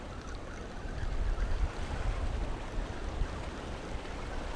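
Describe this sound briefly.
Surf washing and splashing against the rocks of a jetty, with wind buffeting the microphone in a steady low rumble.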